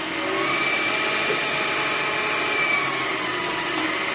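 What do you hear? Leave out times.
Large tracked hydraulic excavator working.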